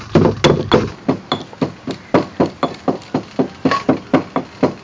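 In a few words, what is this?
mortar and pestle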